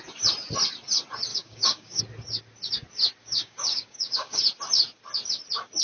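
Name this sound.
bird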